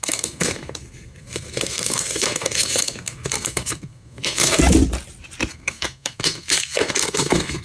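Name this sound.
plastic packaging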